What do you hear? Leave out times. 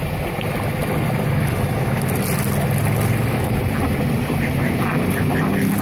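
Mallard ducks quacking.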